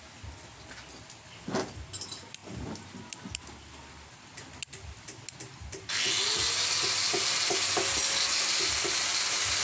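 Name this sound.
electric motor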